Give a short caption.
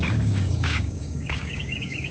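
Pond-side outdoor ambience.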